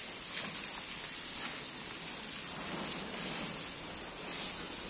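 Water from garden hoses spraying onto a wet concrete barn floor, a steady hiss, with a few faint strokes of a broom scrubbing the floor.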